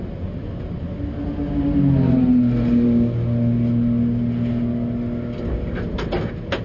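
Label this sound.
car engine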